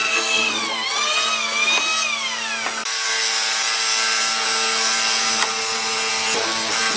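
Hollow-chisel mortising machine's electric motor running while the chisel is plunged into wood, its pitch dipping and recovering about once a second with each plunge. About two and a half seconds in, after a cut, it runs on at a steady pitch.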